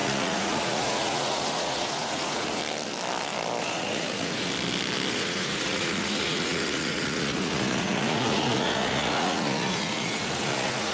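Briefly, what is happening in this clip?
A pack of alcohol-fuelled racing karts' engines running hard together, the pitch of several engines rising and falling in overlapping sweeps as they accelerate down the straights and back off through the turns.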